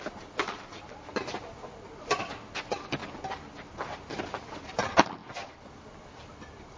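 Badminton rally: sharp cracks of rackets hitting the shuttlecock back and forth, with players' footsteps on the court, the loudest hit about five seconds in, after which it goes quiet.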